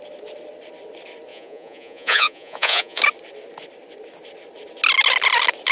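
Fingertips scraping and pinching chunky glitter off paper: three short scratchy rasps, then a longer one about five seconds in, over a faint steady hum.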